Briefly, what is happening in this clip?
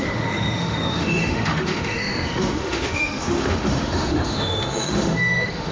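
Hot-forging machinery for steel rail clips running: a steady low machine hum under repeated metal clanks and knocks, with short high metallic squeals.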